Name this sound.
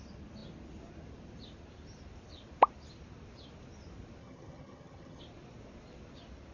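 bird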